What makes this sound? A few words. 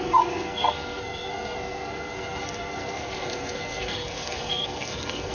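animal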